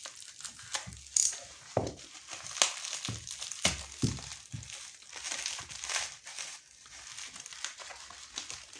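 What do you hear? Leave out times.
Plastic bubble wrap and packing tape crinkling and tearing as gloved hands pull the wrapping apart, in irregular crackles.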